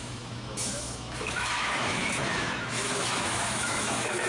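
Thermoforming machine running with a steady hum, broken by several loud bursts of air hiss. The longest lasts over a second, starting about one and a half seconds in.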